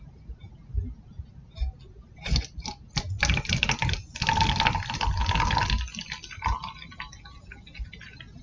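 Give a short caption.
Carbonated Bang energy drink poured from a can into a tall glass.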